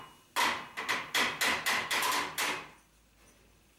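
A knife chopping on a cutting board: about a dozen sharp knocks in a quick, uneven run, each with a short ringing tone, stopping about three seconds in.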